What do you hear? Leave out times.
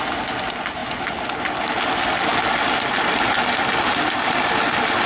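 Antique flat-belt-driven centrifugal water pump running, belt and pulley turning with a fast, steady mechanical clatter.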